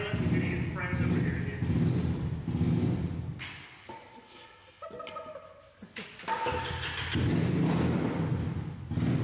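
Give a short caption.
ATV engine running.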